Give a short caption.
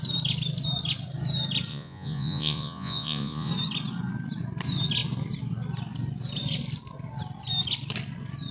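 Birds chirping.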